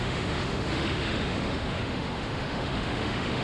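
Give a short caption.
Engines of many racing vehicles running loudly and continuously.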